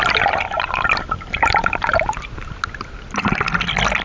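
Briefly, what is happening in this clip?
Bottlenose dolphins clicking, heard through a camera held underwater, among gurgling and sloshing water.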